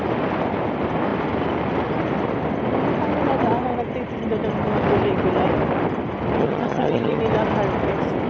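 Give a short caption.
Riding noise of a moving motorcycle: wind rushing over the microphone over the engine and tyre noise, the level rising and dipping as it goes.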